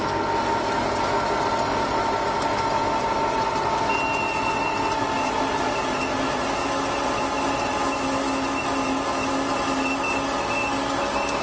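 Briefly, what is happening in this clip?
Hensley Super Auger bulk feed trailer unloading, its auger system and the truck powering it running steadily.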